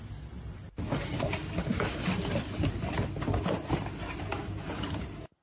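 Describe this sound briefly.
A dog tearing at and shaking a cardboard box with its head, making crunching, rustling cardboard with many sharp crackles.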